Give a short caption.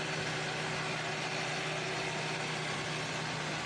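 Massey Ferguson 2635 tractor's diesel engine running steadily under load, driving a rear-mounted rotary tiller working the soil.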